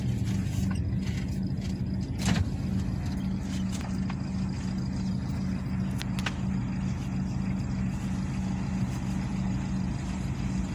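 Car cabin noise while driving: a steady engine drone with road rumble, heard from inside the car. A couple of brief light knocks come through, the clearest about two and a half seconds in.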